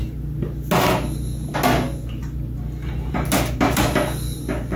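Sharp, irregular clicks and knocks as LED tube lamps are handled and snapped into the lampholders of a sheet-metal fluorescent troffer, with the tube ends tapping the housing. A steady low hum runs underneath.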